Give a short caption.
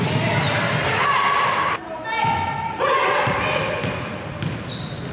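Live game sound of a basketball game in a gymnasium: players, coaches and spectators shouting and calling out almost without pause, with the basketball bouncing on the hardwood court as it is dribbled.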